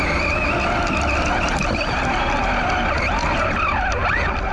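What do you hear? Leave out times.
Onboard sound of a Team Associated Rival MT10 RC monster truck: its brushless motor whines up and down in pitch with the throttle over a heavy rumble of tyres on gravel.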